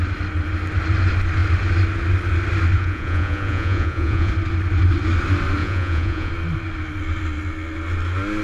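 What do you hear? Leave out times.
Dirt bike engine running steadily under way, with heavy wind rumble on the helmet-mounted microphone.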